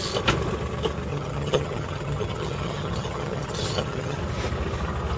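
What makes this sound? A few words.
boat engine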